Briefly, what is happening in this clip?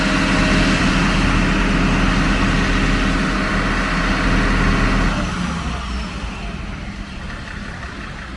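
Heavy truck engine running.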